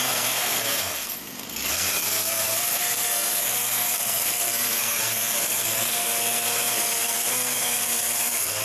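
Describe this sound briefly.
Chainsaw running and carving into a wooden figure, its pitch sagging and rising again and again as the bar bites into the wood and is eased off.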